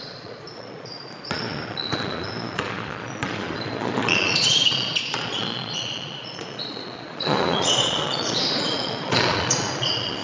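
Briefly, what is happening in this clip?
Basketball shoes squeaking on a hardwood gym floor as players run and cut, with a basketball being dribbled.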